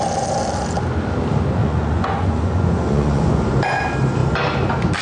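Electric coffee grinder grinding a 20 g dose of coffee beans: a dense, steady crunching that stops abruptly near the end.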